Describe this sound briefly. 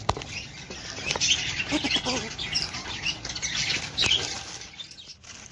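Dry leaf litter rustling and crackling under a young grey squirrel moving about, with scattered sharp clicks and taps from claws and twigs.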